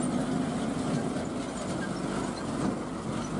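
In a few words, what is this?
truck engine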